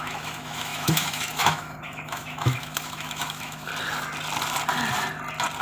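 Hands pulling apart a ripe tarap fruit, with soft rustling from the torn fibrous flesh and a few light knocks. A low steady hum runs underneath.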